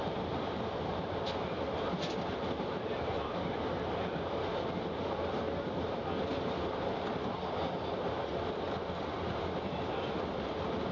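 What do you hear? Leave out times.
A 1920s CPH 'Tin Hare' diesel railmotor running steadily along the line: a constant mix of engine drone and wheels on the rails, with a few faint clicks.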